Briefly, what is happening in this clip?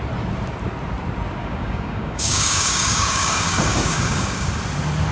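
New York subway 7 train (R62A cars) humming at a standstill.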